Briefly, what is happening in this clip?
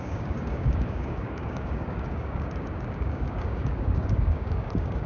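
Steady low rumble of city and construction-site noise, with scattered light ticks throughout.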